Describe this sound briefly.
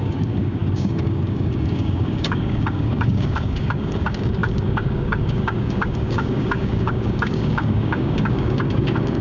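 Heavy truck's diesel engine running as it pulls away, heard from inside the cab.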